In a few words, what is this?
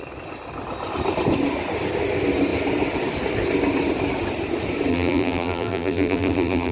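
train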